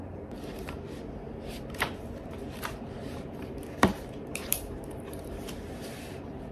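A hardcover notebook being handled on a desk: pages turned and rustled, with a few light clicks and knocks, the sharpest about three and a half seconds in.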